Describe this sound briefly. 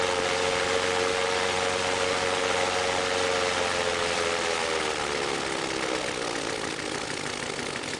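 Hand-built Lee Hodgson-designed 9-cylinder model radial engine with a 32-inch propeller running steadily at high speed.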